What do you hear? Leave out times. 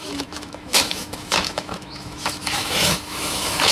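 Cardboard shipping box being torn open by hand.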